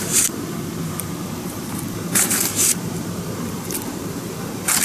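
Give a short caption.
Small plastic spoon scooping powder out of a foil-lined paper pouch and tipping it into a plastic tray.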